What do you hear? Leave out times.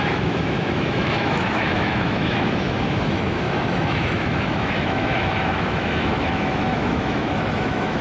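Turbofan engines of an Embraer jet airliner at takeoff power on its departure roll.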